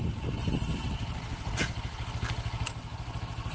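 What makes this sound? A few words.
engine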